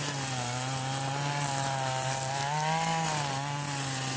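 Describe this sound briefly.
RedMax 26cc Max Torque two-stroke string trimmer running at high throttle while cutting thick grass and weeds.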